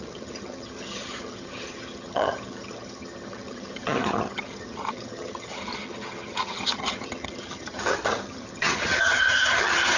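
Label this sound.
water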